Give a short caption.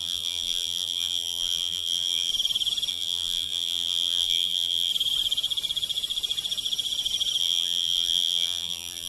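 Night chorus of crickets and other insects trilling steadily at several high pitches.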